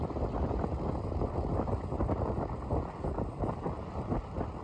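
Wind buffeting the microphone over engine and road noise from a moving vehicle, a steady gusty rumble.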